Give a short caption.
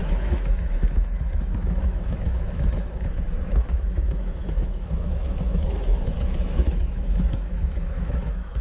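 G-scale model train coaches rolling along the track, heard from a camera riding on one of the cars: a steady, loud rumble with constant fine clicking and rattling from the wheels on the rails.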